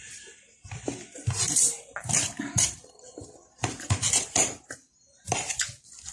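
Metal spoon and fork clinking and scraping against a plate, a string of sharp clinks from about a second in, with chewing sounds between them.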